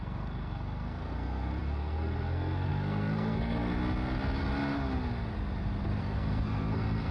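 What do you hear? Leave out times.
Bajaj Pulsar NS125 motorcycle's single-cylinder engine running on the move.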